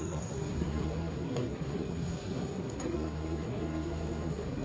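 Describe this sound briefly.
Small harbour passenger ferry, No. 18 Wakato Maru, running its engine and churning the water as it comes in to berth at a floating pier, with wind on the microphone.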